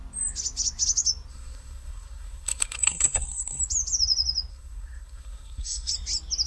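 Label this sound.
bird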